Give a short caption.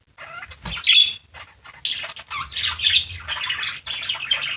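Budgerigars chattering and warbling, with sharp high chirps now and then.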